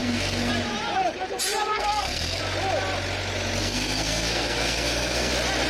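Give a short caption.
A crane's engine hoisting an elephant in a sling.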